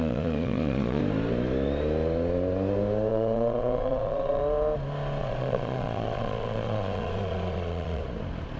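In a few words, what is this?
motorcycle engine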